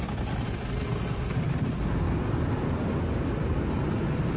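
Tunnel car wash sprays pelting the car's windshield and roof with foam and water, heard from inside the cabin as a steady hiss over a low rumble. The rumble grows a little louder about one and a half seconds in.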